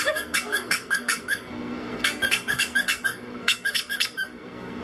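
Young puppy yipping in three quick runs of short high-pitched cries, several a second, falling silent about four and a half seconds in.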